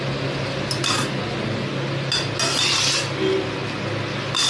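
Steel spoon scraping and clinking against a stainless steel bowl while mixing cooked rice, with scattered sharp clinks, the loudest about two and a half and four and a half seconds in.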